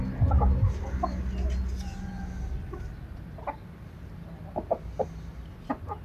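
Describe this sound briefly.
Chickens clucking now and then, short single clucks scattered through.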